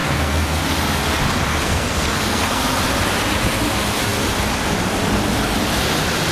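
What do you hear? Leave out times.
A convoy of Ford Transit and VW T4 police vans driving past one after another on a wet road: steady hiss of tyres on the wet asphalt with the low hum of the engines rising and falling as each van passes.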